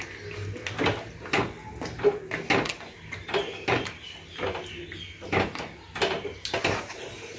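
Cooked sago being poured into a metal pan of fruit cooked in jaggery, then stirred in with a wooden spatula: irregular scrapes and knocks of the spatula and the thick mixture against the pan.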